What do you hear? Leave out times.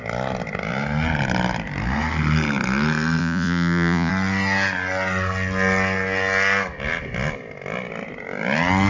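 GP178 gas engine of a giant-scale RC aerobatic plane running in flight, driving a 31x12 carbon fiber propeller. Its pitch and loudness rise and fall repeatedly through the manoeuvres, with several loud swells.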